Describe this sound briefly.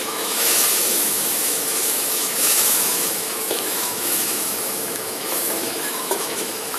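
Wooden spatula stirring and scraping through milk in a hot metal pan, a rubbing, hissing sound that swells with each stroke.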